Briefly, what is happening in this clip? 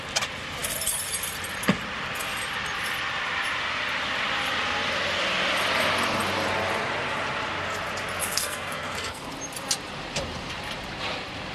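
A car going by on the road.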